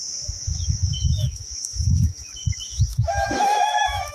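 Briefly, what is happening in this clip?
Low rumbles of wind on the microphone come and go under a steady high hiss.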